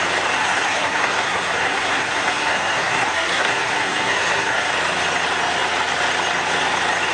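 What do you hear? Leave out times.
Truck-mounted borewell drilling rig running steadily: its engine and air compressor drive the drill while compressed air blows water and rock cuttings up out of the borehole.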